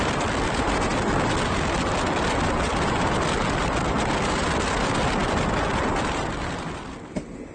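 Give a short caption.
Passenger express train running at speed, heard from on board.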